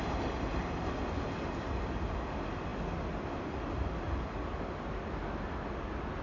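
JR East 185-series electric train pulling out: the last car rolls past and the rumble of its wheels on the rails slowly fades as it moves away, under a steady station background rumble.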